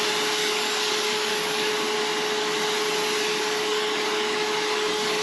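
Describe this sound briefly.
Air-fed paint spray gun hissing steadily over the even hum of its air supply while spraying paint.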